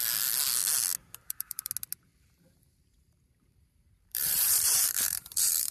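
Fishing reel's drag screaming as a hooked sturgeon takes line. It runs in three bursts: the first breaks up about a second in into a string of separate clicks that slow and stop, then two more near the end.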